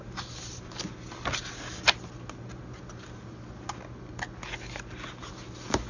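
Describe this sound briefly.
Sheets of Prima Marketing patterned scrapbook paper being leafed through and handled.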